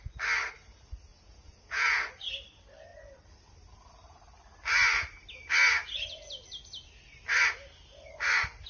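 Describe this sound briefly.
Hungry pet crow cawing over and over in short, harsh calls.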